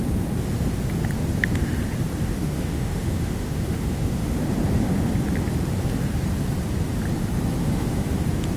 Soundscapes > Nature
Wind in the Mexican Desert. Recorded on a Zoom H2N